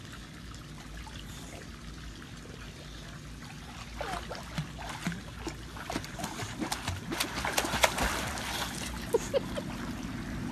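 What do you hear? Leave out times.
Pool water lapping and splashing softly as a dog swims through it.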